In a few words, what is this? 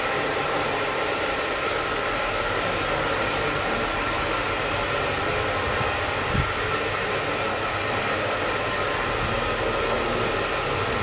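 hair dryer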